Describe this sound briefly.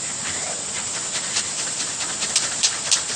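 Kong rubber brush rubbing through a short-haired dog's coat, a soft steady rustle over a steady high-pitched hiss.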